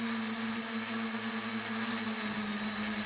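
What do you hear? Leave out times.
A quadcopter's brushless electric motors and propellers buzzing steadily in flight, heard close up from the camera mounted on the craft. The pitch wavers slightly and dips briefly a few times as the throttle changes.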